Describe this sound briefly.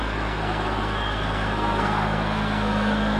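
Compact tractor engine running steadily as its front-end loader pushes and lifts soil, with a couple of sharp knocks along the way.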